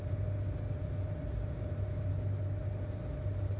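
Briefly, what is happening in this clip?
Steady engine drone with a constant hum over a low rumble.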